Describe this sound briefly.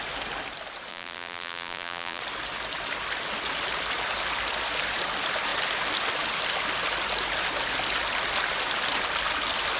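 Shallow river water running over stones in a riffle, a steady rush of water.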